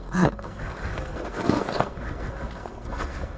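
Talaria Sting electric dirt bike rolling down a rocky trail: the tyres rumble and rattle over loose stones, with no engine note, and wind buffets the microphone.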